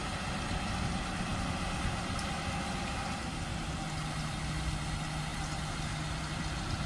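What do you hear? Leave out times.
SIDES 6x6 airport crash tender's diesel engine running as the truck drives while spraying water from its bumper nozzle, with a steady hiss of spray over the engine.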